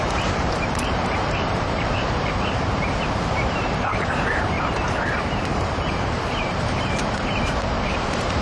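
Steady outdoor background hiss with faint, scattered bird chirps and a few soft clicks, and a brief rustle about three and a half seconds in.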